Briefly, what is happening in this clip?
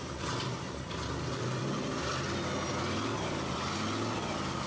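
A 1959 Chevrolet Impala's 348 big-block V8 with Tri-Power carburetion running.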